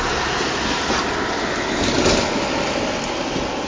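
Popper lure jerked back across the pond surface, making two short splashy pops about one second and two seconds in, over a steady hiss.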